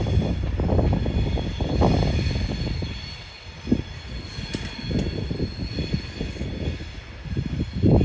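A train running by with an uneven low rumble and a faint, steady high whine above it. There is a brief louder thump about eight seconds in.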